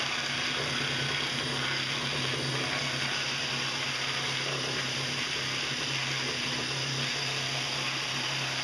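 Cordless drill running at full speed, spinning a homemade styrofoam grinder drum while a piece of styrofoam is pressed against it and chewed up. A steady motor hum under a loud, even scratching hiss of the foam being shredded.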